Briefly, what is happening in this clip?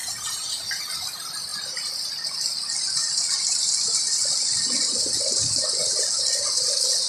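A steady, high-pitched buzzing chorus of insects that swells and fades in waves.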